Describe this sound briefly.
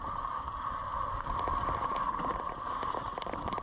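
Mountain bike descending a dirt singletrack strewn with dry leaves.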